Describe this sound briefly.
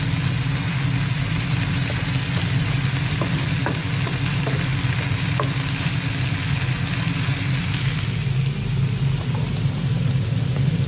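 Chicken, mushrooms, corn and green bell pepper sizzling in a frying pan, stirred with a wooden spatula that clicks and scrapes against the pan now and then.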